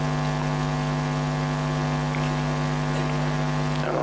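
Steady electrical mains hum picked up by the microphone and sound system: a constant low buzz made of several steady tones. A brief vocal sound comes near the end.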